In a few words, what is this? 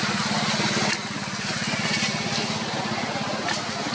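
engine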